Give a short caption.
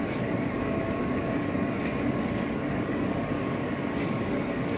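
Steady rumble and hum inside a New York City E-train subway car, with a few constant tones running through it and light clicks scattered here and there.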